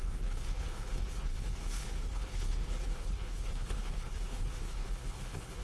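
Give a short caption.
Cabin noise of an all-wheel-drive vehicle driving on a snow-covered road.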